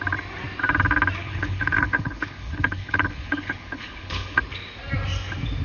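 Muffled sounds of an indoor futsal game: a string of short knocks and scuffs from the ball and players' shoes on the court, with faint voices.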